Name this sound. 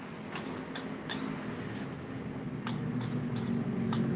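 wok stir-frying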